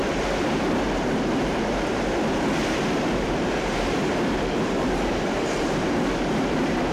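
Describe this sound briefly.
Loud, steady rumble of city noise: traffic and crowds at a busy street crossing.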